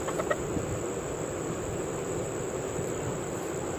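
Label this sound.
room noise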